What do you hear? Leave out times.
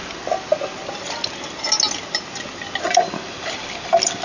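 Orange juice dripping from a hand-squeezed orange into a metal camp mug: faint, irregular drops, several of them with a short ringing plink.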